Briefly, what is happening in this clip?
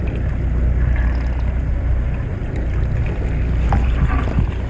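A fishing boat's engine running steadily at low revs, a deep even hum, with wind buffeting the microphone.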